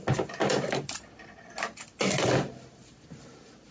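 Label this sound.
sewing machine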